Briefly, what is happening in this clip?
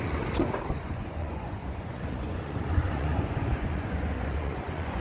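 Wind noise on the microphone, a steady low rumble.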